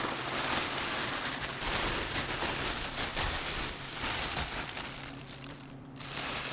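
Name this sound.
plastic bag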